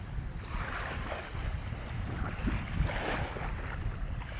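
Small waves washing in on a sandy beach in repeated surges, with wind rumbling on the microphone.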